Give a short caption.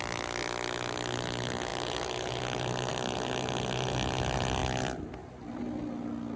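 Motorcycle engine accelerating through the gears.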